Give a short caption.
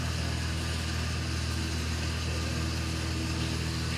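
Small children's faint high-pitched whimpers and vocal sounds over a steady low hum in a room.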